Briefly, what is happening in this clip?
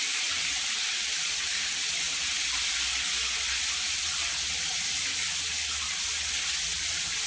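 Shower water running steadily in a tiled shower stall, an even hiss throughout.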